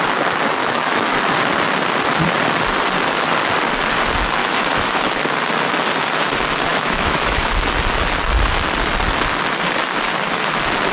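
Steady rain falling, an even hiss of raindrops.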